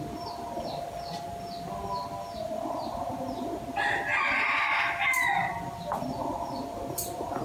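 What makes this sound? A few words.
rooster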